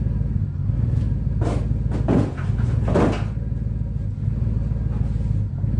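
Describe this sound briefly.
A steady low rumble, with several knocks and thumps as long cardboard boxes of shop lights are lifted and set down on a concrete floor.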